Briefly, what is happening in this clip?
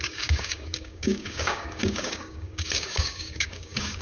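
Wood fire crackling in the firebox of a wood-burning stove while a metal poker knocks and scrapes among the burning logs, giving many irregular sharp clicks and knocks over a low steady rumble.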